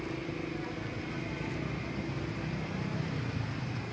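Steady low rumble of a motor vehicle engine running, with a humming tone that fades out about halfway through.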